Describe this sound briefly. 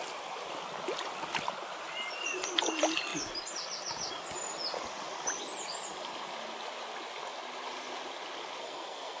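Shallow stony stream flowing steadily, with small birds singing short bursts of rapid high trills and chirps now and then, and a few sharp clicks and small splashes.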